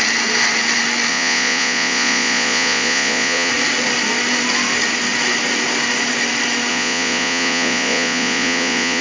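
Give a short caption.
Sujata mixer grinder running at speed, grinding dry red chillies in its steel grinder jar: a steady, loud motor whine.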